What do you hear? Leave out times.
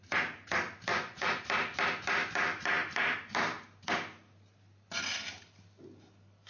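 Chef's knife chopping banana into rounds on a plastic cutting board.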